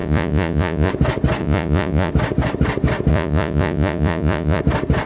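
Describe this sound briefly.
Krimo single-cylinder 21.9-litre hot-bulb oil engine running steadily at its working speed of around 315 rpm: a fast, even, clattering beat.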